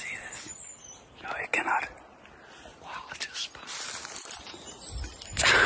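Hushed whispering between two people stalking through a forest, with scattered rustles and a short, loud noise a little before the end.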